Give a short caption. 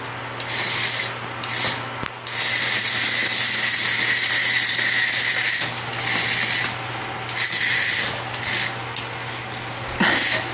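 Remote-control toy cockroach's small motor buzzing and rattling as it scuttles over the tile floor.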